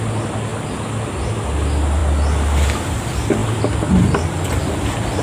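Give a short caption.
Steady high-pitched insect chirring.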